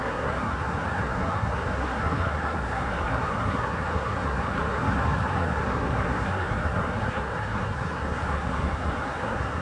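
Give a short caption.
Vehicle driving along a road, heard from on board.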